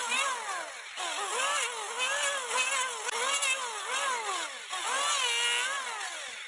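Electric hand planer shaving a wooden block, its motor whine dropping in pitch as the blades bite into each pass and rising again as the load comes off, about once or twice a second. It stops abruptly about six and a half seconds in, followed by silence.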